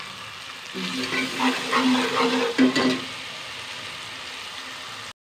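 Masala sizzling as it fries in a metal pot. About half a second in, a metal ladle stirs and scrapes against the pot for a couple of seconds. The sound cuts out briefly near the end, then the sizzling resumes.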